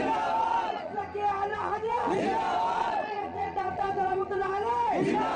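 Many voices chanting together in long, drawn-out phrases of devotional naat chanting, heard loud through a public-address system. The phrases pause briefly about every two and a half seconds.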